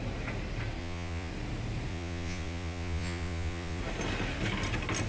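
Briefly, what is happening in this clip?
Steady low machinery hum.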